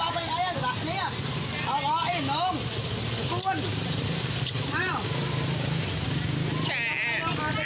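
People talking over the steady low hum of a nearby idling vehicle engine, which cuts off about seven seconds in.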